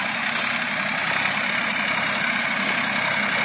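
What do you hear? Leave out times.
Tractor diesel engine running steadily while pulling a cultivator through a harvested paddy field, growing louder as it comes closer.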